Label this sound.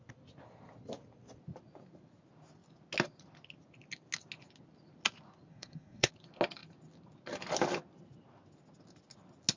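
vape casing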